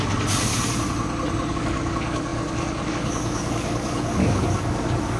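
Ashok Leyland truck's diesel engine idling steadily, heard inside the cab. About half a second in there is a short hiss of air, and near the end there is a brief thump.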